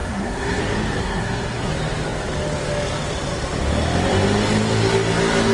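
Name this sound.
vehicle engine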